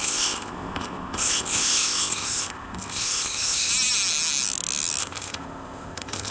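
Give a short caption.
Fly reel's click-and-pawl ratchet buzzing in stop-start spurts as line runs through it while a hooked salmon is played.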